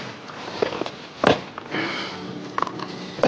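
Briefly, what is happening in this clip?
A few sharp clicks and knocks of things being handled.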